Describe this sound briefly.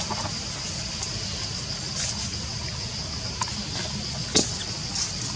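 Steady high-pitched insect drone, cricket- or cicada-like.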